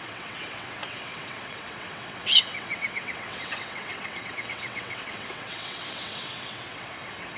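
A bird gives one sharp call nearly two and a half seconds in, followed by a rapid trill of about nine notes a second that lasts roughly two seconds. Faint scattered clicks of a grey squirrel chewing its food sit beneath it over a quiet woodland hiss.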